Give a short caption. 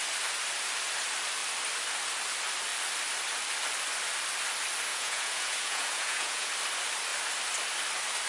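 Steady rain falling, an even hiss with a few sharper drop ticks here and there.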